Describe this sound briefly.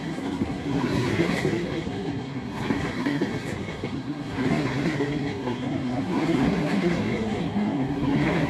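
Norfolk Southern freight train's cars rolling past at close range: a steady rumble of steel wheels on the rails, with repeated clickety-clack as the wheels cross rail joints.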